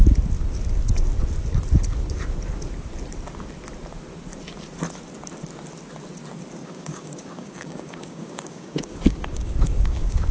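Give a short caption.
An orange-and-white kitten eating cat food right at the microphone: close chewing with small clicks of teeth on food.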